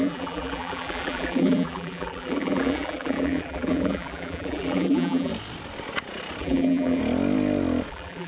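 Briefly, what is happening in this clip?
KTM 300 EXC two-stroke single-cylinder enduro engine under way off-road.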